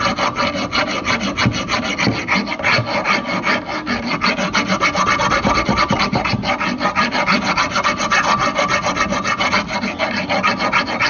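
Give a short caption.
Hand file rasping across the steel of an axe head clamped in a vise, in fast back-and-forth sharpening strokes.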